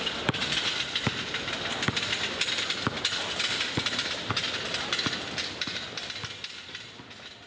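City street ambience with passing traffic, with a soft knock repeating about once a second; it fades out over the last few seconds.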